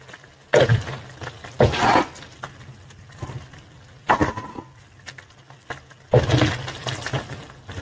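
A spatula stirring a thick pea-and-potato curry in a pan, knocking and scraping against the pan in four separate clatters, one of which leaves a brief ring. A faint low steady hum runs underneath.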